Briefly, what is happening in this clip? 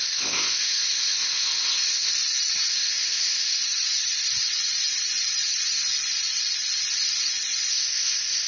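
Coiled rattlesnake rattling its tail in defence: a steady, unbroken high-pitched buzz.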